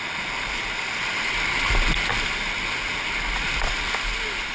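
Whitewater rapids rushing steadily around an inflatable raft, with sharp knocks about two seconds in and again near the end.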